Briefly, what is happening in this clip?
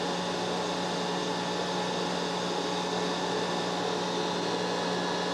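Vintage drill press spindle turning a 5/8-inch carbide stubby end mill that is milling a slot in the cast-iron table, cutting dry, a steady machine running sound.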